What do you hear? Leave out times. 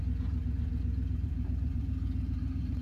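1981 Chevrolet C70 truck's 6.0-litre eight-cylinder gasoline engine idling steadily.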